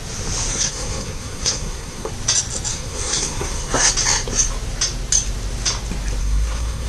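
Metal fork and knife clicking and scraping against a ceramic plate while cutting pancakes: faint, irregular clicks and short scrapes.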